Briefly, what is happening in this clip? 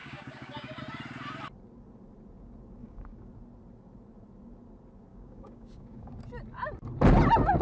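A truck loaded high with sugarcane topples over with a sudden loud crash, with people shouting.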